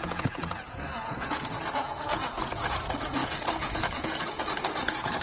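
Small battery motor and plastic gears of a Choken-Bako dog coin bank whirring and clattering as the toy dog works to eat a coin from its bowl.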